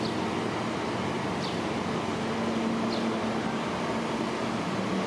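R160A-1 subway train standing at the platform with its doors open, its equipment giving off a steady hum over a constant background rumble. A few faint, short high chirps come about every second and a half.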